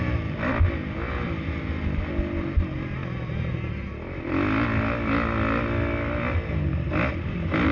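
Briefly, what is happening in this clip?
Dirt bike engine revving up and down as it is ridden round a motocross track, heard from a helmet-mounted camera with wind rushing over the microphone.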